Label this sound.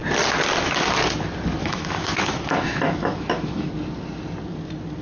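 chip bag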